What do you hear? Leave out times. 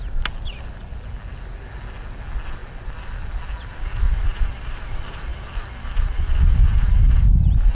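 Footsteps on grass and handling noise from a baitcasting rod and reel, under a steady low rumble.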